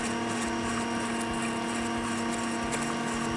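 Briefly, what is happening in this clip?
Bosch stand mixer running at a steady speed, its motor giving an even hum while the whisk beats eggs, brown sugar and honey in a stainless steel bowl until the mixture turns fluffy.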